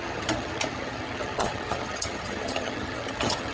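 Canon Pixma PRO-200 photo printer initializing after power-on: a steady motor hum with several sharp clicks as the print-head carriage moves toward its home position.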